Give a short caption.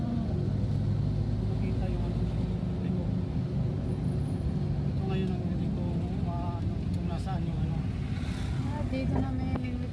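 Vehicle engine and road noise heard from inside the cabin while driving, a steady low drone throughout, with faint voices in the background.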